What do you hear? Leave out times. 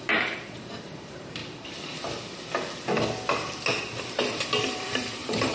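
Chopped onion and carrot sizzling in oil in a stainless-steel pot, stirred with a wooden spoon that knocks and scrapes against the pot again and again.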